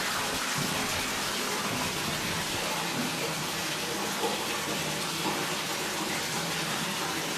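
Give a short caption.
Steady rush of running water inside a limestone cave.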